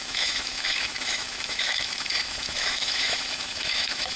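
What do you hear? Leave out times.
Footsteps crunching and sliding on loose scree while running downhill, stones clicking and clinking against each other in irregular bursts that come in louder clusters.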